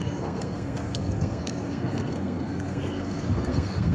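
Outdoor street ambience: a steady low rumble with scattered short, high chirps and faint clicks.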